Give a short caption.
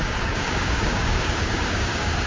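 Steady rushing of water pouring down the walls of the 9/11 Memorial's square reflecting pool, an even, unbroken noise.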